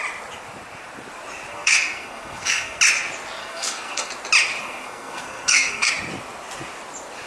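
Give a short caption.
Crow-family birds calling.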